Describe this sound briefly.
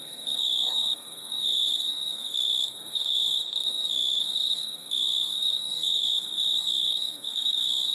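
Crickets chirping.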